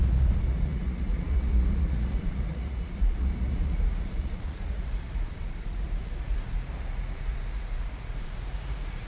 Beitou, Taipei - under the MRT track
北投區, 台北市 (Taipei City), 中華民國, 23 October 2012